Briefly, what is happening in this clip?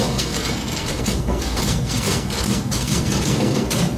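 A paper book handled close to a microphone as an instrument: pages rustled, flapped and tapped in a dense, irregular stream of clicks and rustles.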